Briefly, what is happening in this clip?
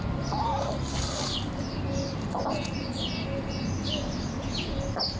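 Birds calling: many short, high, falling chirps, with a couple of low clucking calls. A few sharp taps.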